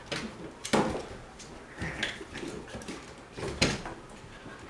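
Irregular scuffling and bumping as a dog and a cat tussle against a wooden chair on a wooden floor, with two loud knocks, about a second in and near four seconds.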